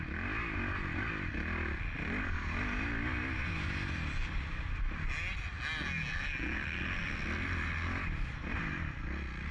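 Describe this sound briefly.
Honda CRF motocross bike's single-cylinder four-stroke engine revving up and falling back again and again as it is ridden around a dirt track, heard close from a camera mounted on the bike.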